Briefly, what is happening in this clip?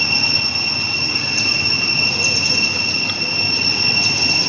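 Steady, high-pitched insect drone: an unbroken whine with a fainter, higher tone above it, and a few faint clicks.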